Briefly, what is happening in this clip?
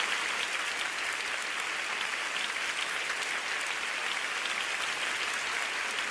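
A large theatre audience applauding, a dense, steady clatter of many hands clapping.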